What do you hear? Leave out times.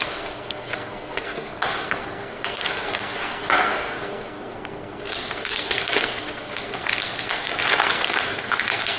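Packaging being handled: a cardboard box opened and its contents lifted out with a few sharp clicks and taps.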